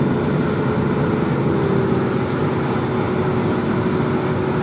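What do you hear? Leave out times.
John Deere 8R tractors running steadily under load while pulling KMC six-row peanut pickers: a continuous diesel drone mixed with the noise of the pickers' machinery.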